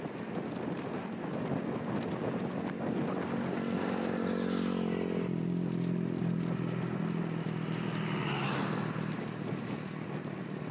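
Wind and road noise from a moving bicycle, with rattles and knocks, while a motor vehicle's engine passes close by from about three and a half to eight and a half seconds in, its pitch dropping as it goes past.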